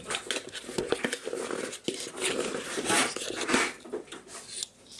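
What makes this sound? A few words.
scoop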